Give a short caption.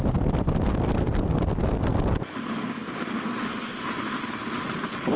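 Wind buffeting a microphone mounted on the outside of a moving pickup, mixed with tyre and vehicle noise as it drives over sand and grass.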